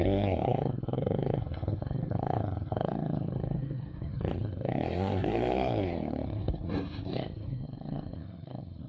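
Motorcycle engine running while riding over a rough dirt track, its pitch rising and falling twice, then fading out near the end.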